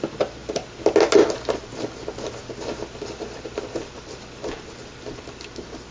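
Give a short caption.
Scattered light clicks, taps and rustles of wires and hand tools being handled while connecting wires into a control board's terminal blocks.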